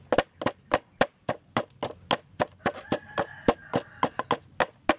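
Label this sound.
mortar and pestle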